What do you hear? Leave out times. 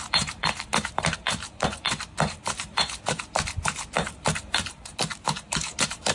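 Granite pestle pounding chillies, dried shrimp and shrimp paste in a granite mortar.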